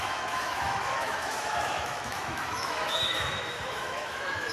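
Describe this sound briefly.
Basketball bouncing on a hardwood gym floor during play, repeated thuds echoing in a large hall, over the chatter of spectators.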